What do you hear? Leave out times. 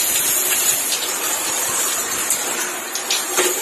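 Water spraying down from a DIY overhead shower and splashing on a person's body and the concrete floor: a steady hiss with a few louder splashes.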